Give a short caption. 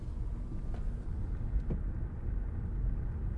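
Steady low rumble of a car's engine and tyres heard from inside the cabin while driving, with a few faint clicks.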